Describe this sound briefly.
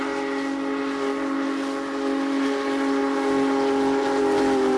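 Union Pacific Big Boy 4014's chime steam whistle sounding a chord.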